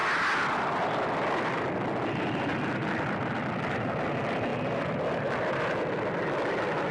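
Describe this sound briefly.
Rocket engines firing at liftoff: a loud, steady rushing noise.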